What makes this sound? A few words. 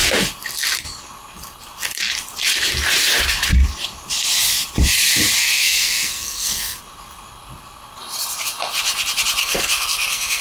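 knife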